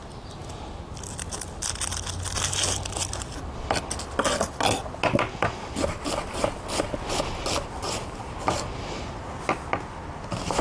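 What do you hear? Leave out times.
Chef's knife chopping an onion on a wooden cutting board: irregular sharp knocks of the blade on the board, after a short papery rustle of onion skin being peeled.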